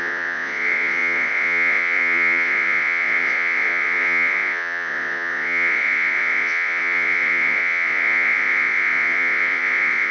Notre-Dame-de-Monts, France - Solo insect in the forest
Une après midi au bord d'un chemin dans la forêt.
i guess its an insect, nope ?
/zoom h4n intern xy mic
16 January 2016